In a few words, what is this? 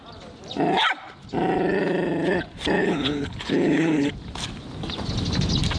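dog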